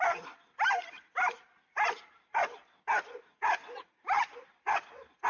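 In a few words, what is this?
dog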